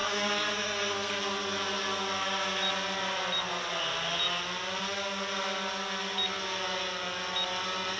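Electric motors and propellers of an RC Timer S1100 octacopter humming steadily as it hovers low. The hum's pitch dips about four seconds in and climbs back.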